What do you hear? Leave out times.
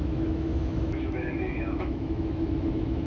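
Steady rumble of a Metrolink commuter train in motion, heard inside the passenger coach, with a constant hum.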